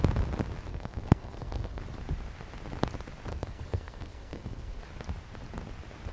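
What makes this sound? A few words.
rain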